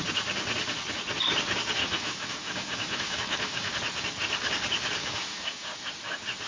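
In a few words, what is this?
pencil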